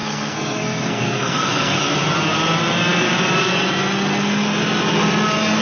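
Several racing kart engines running at speed together, their overlapping pitches slowly rising and falling as they accelerate out of and ease into corners.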